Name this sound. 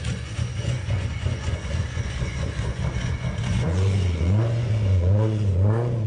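car engine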